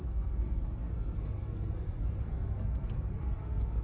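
1995 Land Rover Discovery driving at a steady road speed, heard from inside the cabin: a steady low rumble of engine and tyres, with no clunks or knocks from the front end.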